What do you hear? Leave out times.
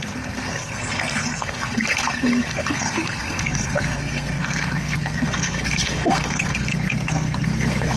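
Hands splashing and sloshing in shallow muddy water while groping for fish.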